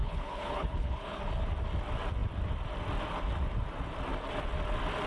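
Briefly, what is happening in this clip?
Wind rushing over the microphone and tyres on asphalt as an e-bike climbs a hill, with a faint steady whine from its Bafang 500 W geared hub motor under load.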